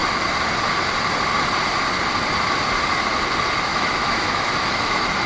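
Steady rushing of a waterfall and the fast stream below it: an even noise with no breaks.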